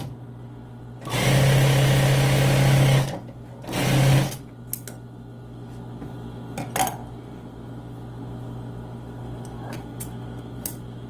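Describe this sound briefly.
Sewing machine stitching in short runs.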